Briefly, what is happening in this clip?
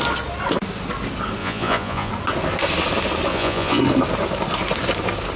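Metal ladle stirring and clinking in an aluminium soup pot over a wood fire, with a few sharp metal clanks as pot and lid are handled.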